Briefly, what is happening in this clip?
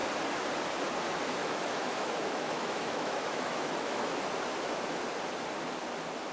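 A river flowing.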